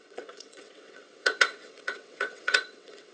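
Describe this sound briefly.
Screwdriver working the small back-cover screws of a Soviet aircraft instrument.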